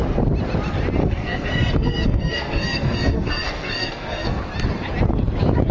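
Geese honking: a quick run of about a dozen rising-and-falling honks, about three a second, starting about one and a half seconds in. Underneath is a low rumble of wind on the microphone.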